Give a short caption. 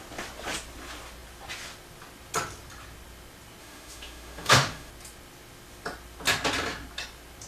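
Scattered knocks and clicks of objects being handled in a small room.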